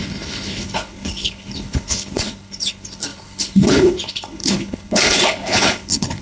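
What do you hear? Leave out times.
Straw broom sweeping a packed-dirt yard: runs of short, scratchy strokes.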